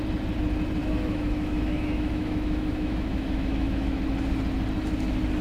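Steady low mechanical hum holding one constant pitch over a low rumble of city street noise.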